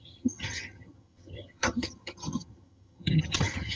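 Scattered sharp clicks, the loudest near the end, with brief faint snatches of voice, picked up by participants' open microphones on a video call.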